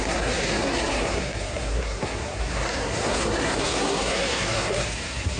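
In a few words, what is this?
sea waves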